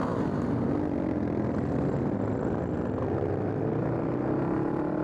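Motorcycle engine running under way among a group of motorcycles, its pitch rising slowly in the second half as the bike accelerates, over a steady rush of wind noise.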